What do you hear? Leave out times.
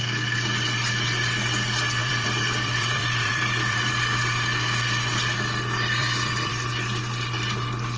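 Kitchen faucet running a steady stream into a stainless steel sink while hands are rinsed under it, with a steady low hum underneath.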